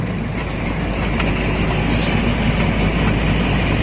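Engine and road noise of a moving vehicle, heard from inside its cab: a steady low drone that grows gradually louder.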